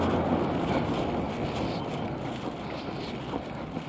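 Street traffic noise: a vehicle engine hums close by and fades about a second in, leaving a steady wash of road noise with wind on the microphone.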